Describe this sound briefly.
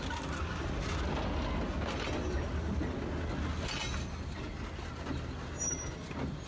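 Riveted steel passenger coaches rolling past on the rails: a low steady rumble with irregular clicks and clanks from the wheels and running gear.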